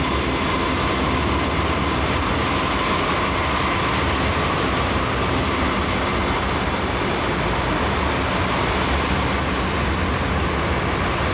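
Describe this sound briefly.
Norfolk Southern diesel freight locomotives running as their train rolls past, with the rumble of the cars on the rails.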